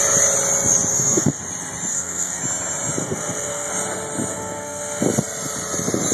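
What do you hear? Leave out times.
Align T-Rex 500 electric RC helicopter in flight.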